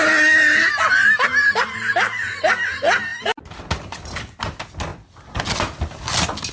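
A person laughing in a quick run of short rising bursts. About three and a half seconds in, a crackle of scratching and tearing as a cat claws through the paper of a shoji-style paper screen.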